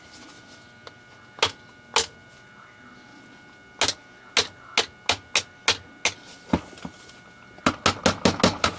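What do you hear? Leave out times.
Hammer tapping a punch to drive out the dowel pins from a cordless screwdriver's housing: sharp metal clinks, first single strikes and a slow run.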